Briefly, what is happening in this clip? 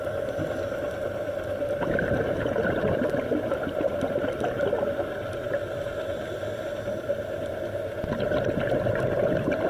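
Underwater sound of a scuba diver breathing: a steady muffled hum.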